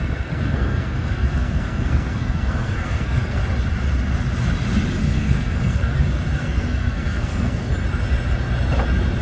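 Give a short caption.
Freight train cars rolling past: a steady rumble of steel wheels on the rails, heaviest in the low end.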